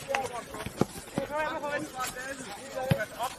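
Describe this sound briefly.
Players' voices shouting and calling out across an open football pitch in short, separate cries, with scattered sharp knocks in between.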